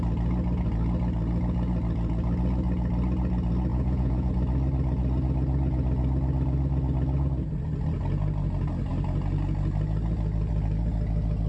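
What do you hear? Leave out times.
Volvo Penta 5.7 GXi gasoline V8 marine engine running on a test stand on its first start after a rebuild with new pistons, bearings and valves. It runs steadily.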